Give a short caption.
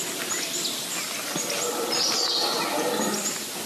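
The roaring of black howler monkeys dies away in the first moment, leaving quiet forest ambience with short high bird chirps and a few light clicks.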